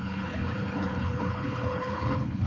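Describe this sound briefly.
Miniature ride-on train running along its track: a rumble from the wheels on the rails under a steady motor whine. The whine cuts out and comes back a few times and shifts a little in pitch as the speed changes.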